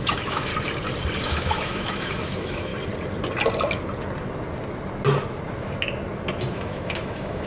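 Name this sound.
pouring water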